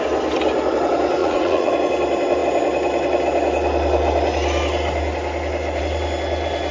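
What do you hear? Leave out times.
Traxxas TRX-4 radio-controlled crawler trucks driving through a shallow creek.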